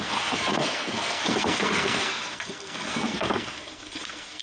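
Water sloshing and splashing around a small fishing boat in three surges, about a second and a half apart, with a couple of sharp knocks near the end.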